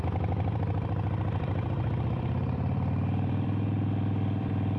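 Harley-Davidson Sportster 48's air-cooled V-twin engine running loudly near idle, its revs rising a little about two and a half seconds in and holding there as the bike moves off.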